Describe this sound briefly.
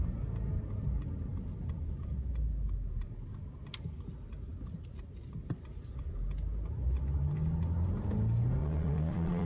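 Inside the cabin of a 2015 Mercedes-Benz C300 4MATIC with its turbocharged four-cylinder: engine and road noise as the car slows, a quieter lull while it waits at a stop.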